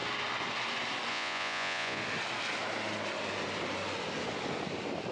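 Bombardier Q400 turboprop at takeoff power on its takeoff roll, passing close by: its two Pratt & Whitney PW150A engines and propellers make a loud, steady roar with a low propeller hum beneath it.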